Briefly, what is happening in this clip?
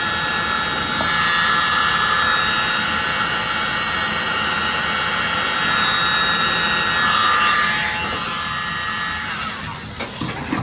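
Small handheld electric blower running steadily with a buzzing hum, blowing across wet poured paint.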